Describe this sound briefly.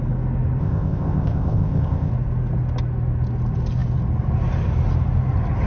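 Car engine and tyre noise heard from inside the cabin while driving.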